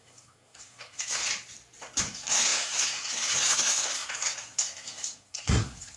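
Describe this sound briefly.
Heavy thuds of a child's feet landing on a hardwood floor during gymnastics moves.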